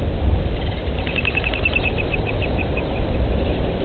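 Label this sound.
bird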